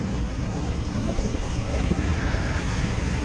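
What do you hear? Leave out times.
Road traffic running along the roadside while a bicycle is ridden beside it, with steady rumble and wind noise.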